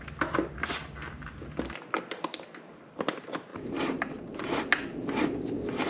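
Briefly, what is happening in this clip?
Irregular clicks, taps and light scraping of hand work on a motorcycle turn signal mount being tightened with a hex key, with the plastic headlight fairing knocking under the hands.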